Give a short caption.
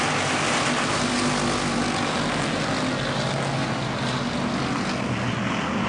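A pack of IMCA hobby stock race cars on a dirt oval, many engines running hard together in a loud, steady mix.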